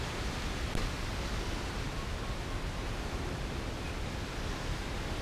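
Low steady background hiss, broken once by a single short, sharp click just over half a second in.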